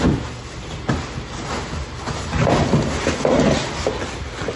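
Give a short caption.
Plastic-backed puppy training pads being unfolded and spread in a plastic tub: scattered rustling and crinkling, with a few louder handling noises.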